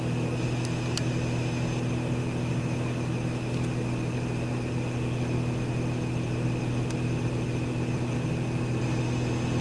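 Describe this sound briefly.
A motor or engine running steadily: an even low hum with several fixed tones over it and a few faint clicks.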